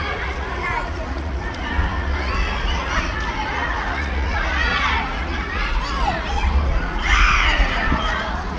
Mülheim, Köln, Deutschland - playground, evening ambience
Köln Mülheim, summer evening, playground
(Sony PCM D50, Primo EM172)
Köln, Germany, 15 August 2016, 20:20